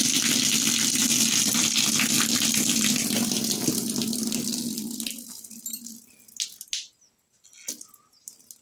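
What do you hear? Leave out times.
A steady stream of liquid splashing down.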